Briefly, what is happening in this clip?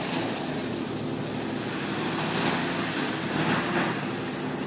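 Toyota Land Cruiser 70-series ('Machito') engine labouring and revving up and down as the 4x4 drives through a muddy pit, with repeated bursts of hissing splash as the tyres throw up mud and water.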